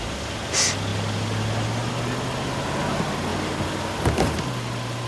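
Low, steady hum of a car engine idling, with a short sharp click about four seconds in.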